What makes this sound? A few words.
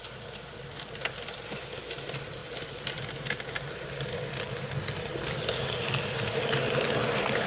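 model train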